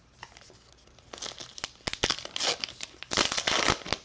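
A Topps baseball card pack wrapper being torn open by hand, crinkling and tearing. It starts about a second in and is loudest near the end.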